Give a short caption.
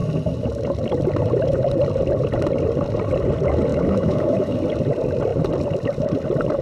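Underwater camera audio: muffled water noise with gurgling and scattered clicks, around scuba divers working over a sandy seabed.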